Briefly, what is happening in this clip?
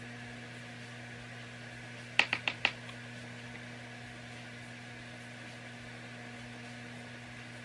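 Steady low electrical hum in a small room.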